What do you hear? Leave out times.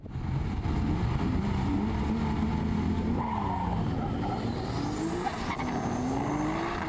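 Red BMW E30 coupe launching hard with tyre squeal. Its engine climbs in pitch and falls back at each of about three upshifts as it accelerates away down the strip.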